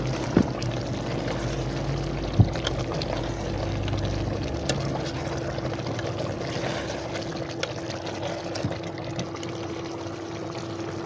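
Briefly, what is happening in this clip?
Chicken curry in a steel pot being mixed and simmering: a steady wet bubbling and sloshing.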